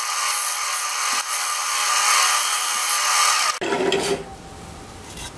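Wood lathe running while a turning tool cuts into the spinning softwood lid turned from a scrap 2x8, a steady hissing scrape over the motor's faint whine, taking off tear-out. The cutting stops abruptly about three and a half seconds in, leaving a quieter stretch with a few light knocks.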